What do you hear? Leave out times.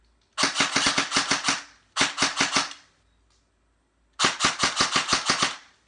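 G&P Stubby M4 airsoft electric gun (AEG) with a high-speed motor and an 11.1 V LiPo, firing five short full-auto bursts of rapid clicking shots with brief pauses between.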